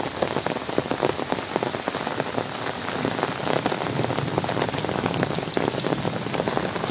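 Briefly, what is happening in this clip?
Heavy rain falling steadily on trees, leaves and waterlogged ground: a dense, even hiss full of close-packed drop patters.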